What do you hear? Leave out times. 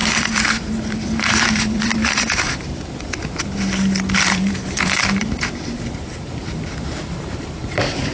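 Plastic puzzle cube being turned by hand: bursts of clicking and clacking as its layers are rotated, coming in short flurries.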